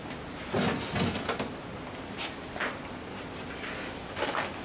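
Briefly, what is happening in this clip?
Scattered knocks, clicks and rustles of someone handling and setting down lightweight reflector boards and stepping about in sandals on a concrete floor.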